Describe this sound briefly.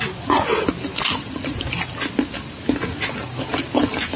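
Fingers mixing cooked rice with snail curry on a metal plate: faint, irregular soft clicks and squelches.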